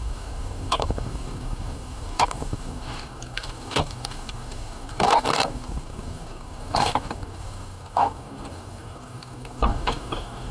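A series of sharp knocks and clatters, a second or two apart with a cluster of them about halfway, from someone moving about inside a crashed car's cabin. A steady high tone starts near the end.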